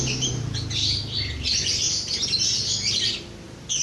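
Many small birds chirping and twittering, with a brief pause near the end. A low hum underneath fades out about three seconds in.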